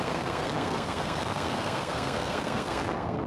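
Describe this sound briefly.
Steady rush of wind on the microphone from a snowmobile moving at speed, with the Arctic Cat F7 Firecat's two-stroke engine and track running underneath.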